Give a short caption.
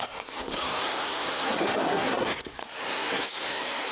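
Steady rushing of wind and surf, with a few short knocks.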